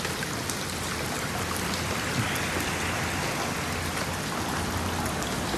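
Rain falling steadily onto standing floodwater: an even hiss of patter with scattered drop ticks.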